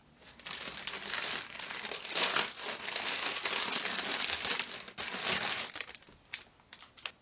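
Thin clear plastic bread bag crinkling loudly as a ciabatta loaf is pulled out of it. The crinkling starts about half a second in, runs for about five seconds, then trails off into a few light rustles and taps.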